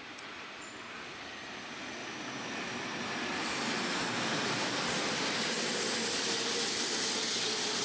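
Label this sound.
train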